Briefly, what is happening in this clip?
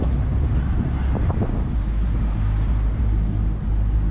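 Car and road noise from inside a moving car in city traffic: a steady low rumble.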